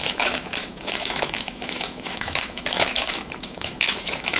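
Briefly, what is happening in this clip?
Packaging wrap crinkling and rustling in the hands as a small charging case is unwrapped.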